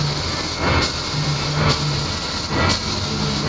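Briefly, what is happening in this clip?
Gravity-feed paint spray gun hissing with compressed air in repeated short spurts as paint is sprayed onto a car body panel, over a steady low hum.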